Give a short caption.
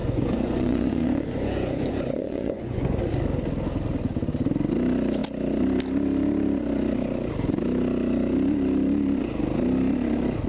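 Dirt bike engine being ridden hard, heard close from a handlebar-mounted camera, its revs rising and falling again and again with throttle and gear changes.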